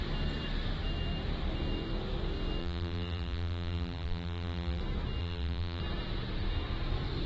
西門圓環, Tainan City - Traffic violation
Traffic violation, Traffic sound, Driving between the police and the dispute, Bird call
18 February 2017, 10:36